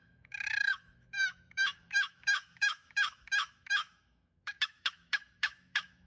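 Wooden turkey box call, a mahogany lid scraped across the walnut side of a glued two-piece box, imitating turkey yelps. It plays two long drawn yelps, then a run of about eight shorter yelps at roughly three a second, then a quick string of about six short, sharp notes near the end.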